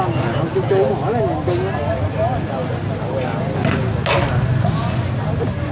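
Two sharp smacks of a volleyball about half a second apart, a serve being struck that fails to clear the net, over faint chatter of onlookers.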